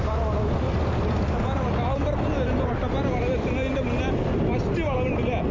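A man talking in Malayalam over steady wind rush on the microphone and the running of the two-wheeler he is riding pillion on.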